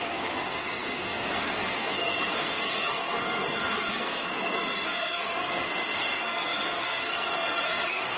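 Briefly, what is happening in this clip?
A Union Pacific intermodal freight train rolls past with rushing wheel noise and high squealing from its wheels.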